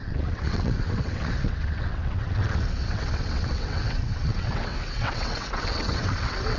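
Wind buffeting the microphone during a fast mountain-bike ride, a steady low rush with the bike's rolling trail noise underneath.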